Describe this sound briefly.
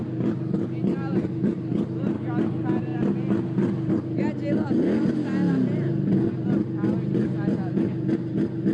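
A speedboat's engine running at the boat ramp, its pitch rising and falling several times as it is revved.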